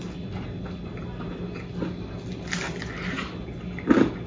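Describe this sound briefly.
A person biting into and chewing crispy fried chicken, with faint scattered crunches.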